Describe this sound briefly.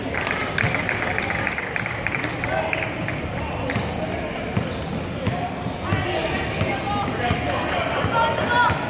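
A basketball bouncing on a hardwood gym floor during play, with scattered voices echoing in the large hall.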